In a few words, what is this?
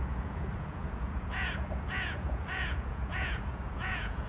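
crow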